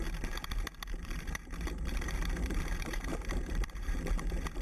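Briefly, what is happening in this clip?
Dryland dog scooter rolling fast over a dirt trail: a steady, loud rumble and rattle from the wheels and frame, mixed with wind noise on the handlebar-mounted microphone.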